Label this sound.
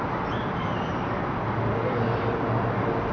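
city ambience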